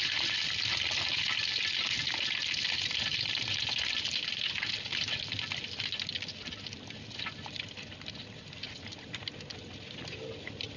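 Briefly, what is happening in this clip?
Opak crackers frying in hot oil.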